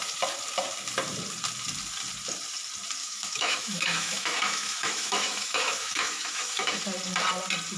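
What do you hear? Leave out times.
Diced beef frying in hot oil in a nonstick pan, sizzling steadily, while a spoon stirs it with frequent scrapes and taps against the pan.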